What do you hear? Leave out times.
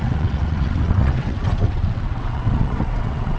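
Wind rushing over the microphone of a camera on a moving vehicle, over the rumble of the vehicle running on a rough dirt road.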